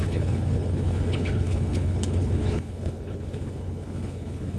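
Fishing trawler's diesel engine running steadily with a low hum, with scattered knocks and clatter on deck over it. A little under three seconds in the sound drops abruptly quieter and the knocks stop, leaving the engine hum alone.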